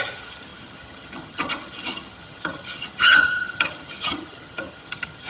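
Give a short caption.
Short, scattered scrapes and clicks of steel weldment pieces being handled and held together, with a marker scratching a cut line across the steel.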